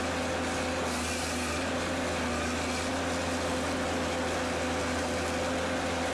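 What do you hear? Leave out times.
Forestry harvester's engine and hydraulics running steadily under load as the crane swings the harvester head, with a few short bursts of hiss along the way.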